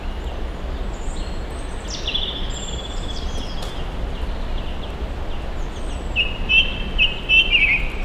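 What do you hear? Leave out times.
Wild songbirds singing and calling.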